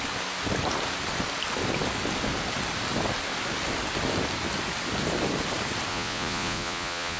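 Steady rain falling, with low footfall thumps about once a second as the hiker walks a wet mountain trail.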